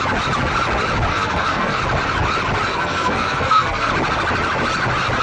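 Racks of horn loudspeakers at full volume in a sound-system competition, putting out a loud, heavily distorted, siren-like wavering tone over a constant dense din.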